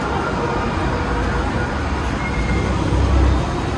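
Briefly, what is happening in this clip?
Road traffic going by on the street.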